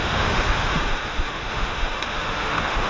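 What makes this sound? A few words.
rushing water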